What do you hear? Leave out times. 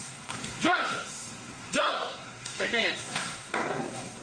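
Fencing with steel longswords: a run of sharp knocks and clashes, some briefly ringing, with short voices calling out in between.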